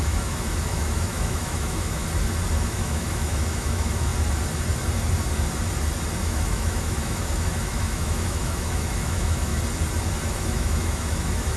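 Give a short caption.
Pink noise played through a PA system as the test signal for room EQ: a steady, unbroken hiss with extra weight in the deep bass, where the EQ curve is boosted.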